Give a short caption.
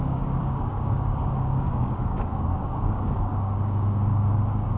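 2006 Ford Mustang GT's 4.6-litre V8, heard from inside the cabin through a Pypes off-road X-pipe and Magnaflow axle-back mufflers. It idles.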